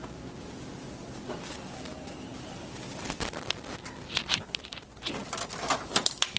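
A steady low rumbling hum for about four seconds, then a run of short clicks and rustles, like things being handled.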